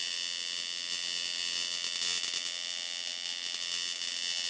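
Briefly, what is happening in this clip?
AC TIG welding arc buzzing steadily while a cast iron part is brazed with silicon bronze filler rod.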